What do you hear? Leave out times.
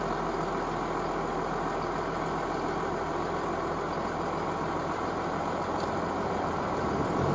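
Diesel railmotor engines idling steadily while the two-car set stands still.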